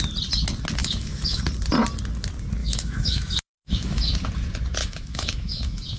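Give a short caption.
Outdoor ambience: small birds chirping, with scattered sharp clicks and taps and a low rumble underneath.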